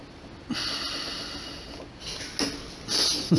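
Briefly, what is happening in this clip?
Forceps clicking and scraping on the small metal parts of a Willcox & Gibbs automatic thread tension as their rounded tips slip off.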